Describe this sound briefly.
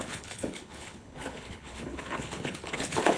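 A bunch of keys jangling and scraping against a taped cardboard box as a key is used to cut through the packing tape, with cardboard rustling and an irregular run of short clicks and scratches.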